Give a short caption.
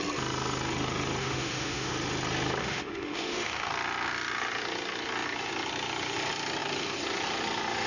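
Sandpaper held against a cherry bowl spinning on a wood lathe.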